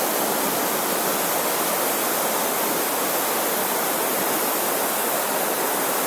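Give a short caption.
Waterfall: a large volume of river water pouring over a concrete dam, a steady rushing noise without a break.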